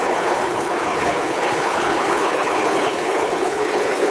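O scale model freight cars rolling fast over three-rail Atlas O track: a steady clatter and rumble of metal wheels on rail, with a faint hum under it.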